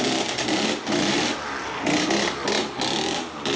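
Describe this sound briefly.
Honda CR80 two-stroke motocross bike engine revving hard, the throttle opened and shut again and again so the pitch and loudness keep rising and falling, as the bike is ridden in wheelies.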